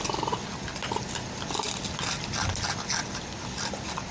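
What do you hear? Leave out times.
Young raccoons crunching crackers and dry pet food, with many scattered crisp clicks and crunches as they eat.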